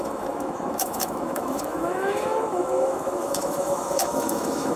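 A few light clicks and taps of a soldering iron and wires being handled on a wooden workbench, over a steady low background hum with a faint rising and falling tone near the middle.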